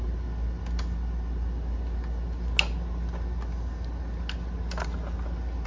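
About five small, sharp clicks and taps as a scale model Range Rover Sport is handled and its hinged door is swung open, the loudest click a little before halfway through.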